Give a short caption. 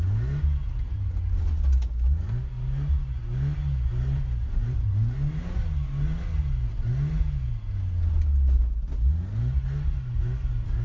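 Ford Sierra's 2.0-litre OHC fuel-injected four-cylinder engine revving up and down over and over as the car is thrown into slides. It is heard from inside the cabin.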